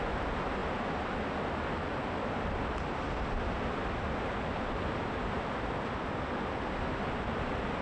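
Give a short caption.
Heavy rain falling, a steady, unbroken hiss.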